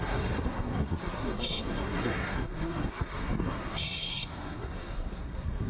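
Wind rumble and traffic noise while riding in an open-sided auto-rickshaw along a highway, with short vehicle horn toots about one and a half seconds in and again about four seconds in.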